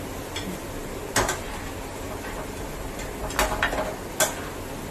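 A metal slotted spatula clinking against a frying pan and plate while fried pakoras are lifted out: a handful of short sharp clicks, one about one and a half seconds in and a cluster of three between three and a half and four and a half seconds in.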